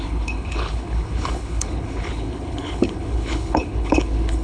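Mouth sounds of people tasting a drink: faint small clicks, then two sharp lip smacks about three and a half seconds in, over a low rumble of wind on the microphone.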